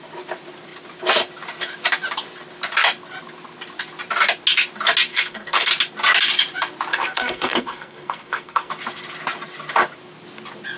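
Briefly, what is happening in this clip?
Objects being handled at a vanity dresser.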